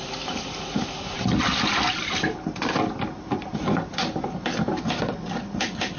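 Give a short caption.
Knife chopping chocho (chayote) on a wooden cutting board: a long run of quick, sharp taps of the blade against the board. In the last part, water bubbling and rushing as the soup pot boils hard.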